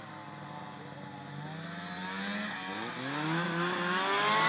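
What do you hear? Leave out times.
Two-stroke snowmobile engines running at low revs.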